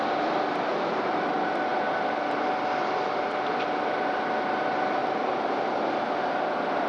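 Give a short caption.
Autopulit automatic polishing machine running, its motor-driven polishing heads giving a steady mechanical hum with a whine.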